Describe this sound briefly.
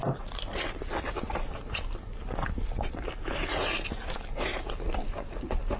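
Close-miked eating of glazed ribs.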